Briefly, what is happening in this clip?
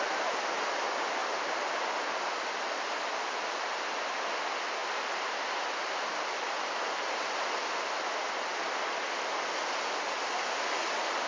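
Ocean surf washing in on a sand beach: a steady, even hiss with no single wave break standing out.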